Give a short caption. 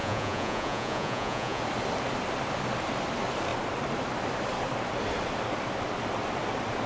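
Small rocky river rushing over low cascades: a steady, even rush of water.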